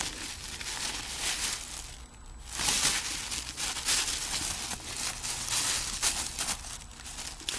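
A bag and paper record sleeves rustling and crinkling as 45 rpm singles are handled, with a brief lull a little over one and a half seconds in.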